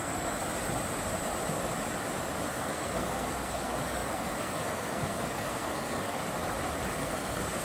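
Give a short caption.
Shallow rocky mountain stream running over stones: a steady rush of water.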